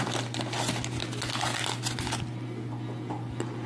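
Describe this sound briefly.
Plastic snack packet crinkling and rustling as it is picked up and handled.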